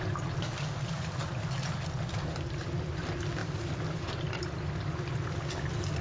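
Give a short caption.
Commercial kitchen sound of cooking: a steady low hum from kitchen equipment, with liquid pouring and sloshing and scattered light clicks of utensils.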